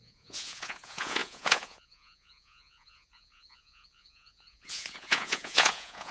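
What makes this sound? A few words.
book page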